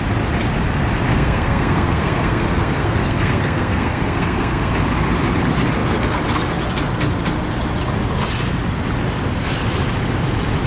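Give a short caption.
Diesel engines of heavy earthmoving machines running among road traffic, a steady low rumble.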